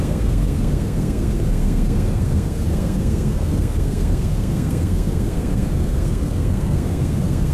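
Rain-and-thunder ambience between tracks: a steady low rumble with a light patter of drops.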